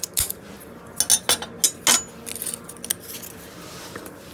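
Scattered clicks and light taps of small craft supplies and tools being picked up and set down on a tabletop, one with a brief metallic ring about one and a half seconds in. The handling dies away for the last couple of seconds.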